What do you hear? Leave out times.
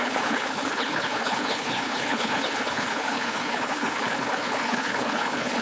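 Small creek running steadily, water rushing over a shallow riffle.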